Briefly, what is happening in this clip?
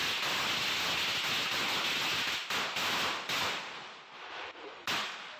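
A long hanging string of firecrackers going off in a rapid, unbroken crackle of pops.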